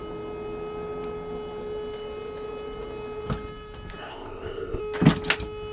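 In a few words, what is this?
hydraulic pump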